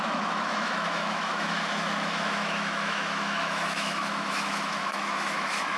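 Steady low hum of a distant engine over an even outdoor hiss; the hum fades out about two-thirds of the way through, and there is one faint click near the end.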